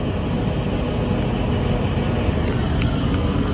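The 1994 Arctic Cat ZR580's two-cylinder two-stroke engine idling with a steady, even low rumble.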